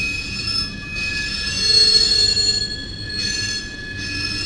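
Train wheels squealing, several high steady tones that shift and switch abruptly, over the low rumble of the moving train.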